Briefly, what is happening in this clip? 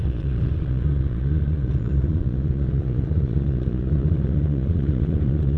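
Honda Astrea Grand's small four-stroke single-cylinder engine running while riding, through a gutted (bedel) Honda Revo muffler, giving a steady deep bass exhaust note with fast low pulses.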